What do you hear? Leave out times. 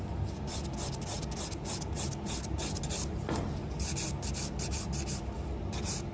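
Nail file rubbing back and forth over an acrylic sculptured nail, shaping the acrylic near the cuticle.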